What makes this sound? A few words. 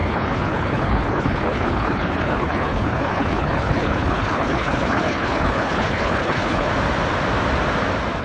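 waterfall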